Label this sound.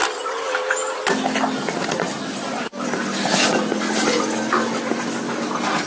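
hand handling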